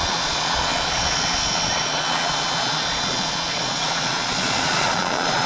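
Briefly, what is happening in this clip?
Soft sloshing of river water as an African elephant wades through it, over a steady electrical hum and whine.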